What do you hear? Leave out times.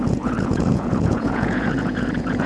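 Wind rushing over a handlebar-mounted camera's microphone on a road bicycle at race speed.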